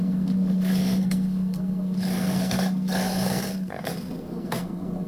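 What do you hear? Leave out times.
Sliding paper trimmer's blade carriage pushed along its rail, cutting through cardstock with scraping, rubbing strokes and a few clicks; the blade is not very sharp.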